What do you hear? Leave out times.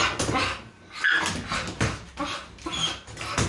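Young dog whining and yipping over and over in short cries while it stands with its front paws up on a wire-mesh playpen gate, with knocks and rattles of the gate among the cries.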